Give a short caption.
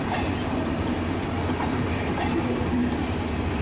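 Bangladesh Railway intercity passenger coaches rolling past at slow speed, a steady rumble with the wheels clicking over the rail joints.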